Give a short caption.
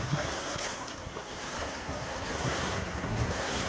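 Steady rush of the Virgin River's shallow water, with the splashing of wading steps.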